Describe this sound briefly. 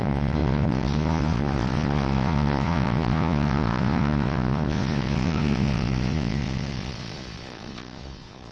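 Train pulling into a station.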